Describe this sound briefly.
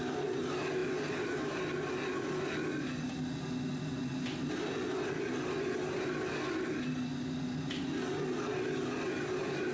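Commercial gas wok burner running at full flame under a wok.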